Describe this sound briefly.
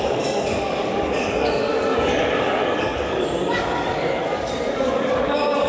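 Indoor handball play: the ball bouncing on the wooden court floor, with players' and spectators' voices echoing around the sports hall.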